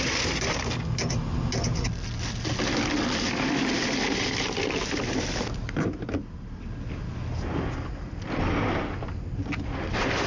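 Ice and a hard plastic cooler being handled, with rattling and rustling throughout and a couple of sharp knocks a little after five and a half seconds in.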